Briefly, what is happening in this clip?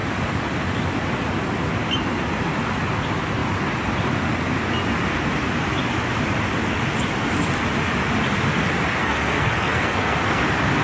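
Steady outdoor rush of strong wind buffeting the microphone, with river water flowing over a weir.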